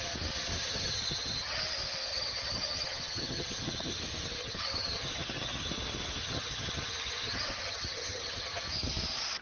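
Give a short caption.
Handheld angle grinder running, its high whine sagging and recovering several times as it is pressed into the steel.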